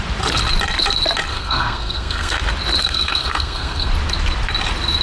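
Scattered light clicks and clinks of fishing tackle being handled while a common carp is unhooked in a landing net, over a steady thin high-pitched tone and a low rumble.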